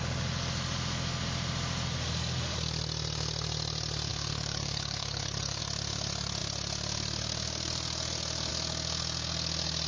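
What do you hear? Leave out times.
John Deere 5050D tractor's three-cylinder diesel engine running steadily under load while pulling a rotavator through wet paddy soil.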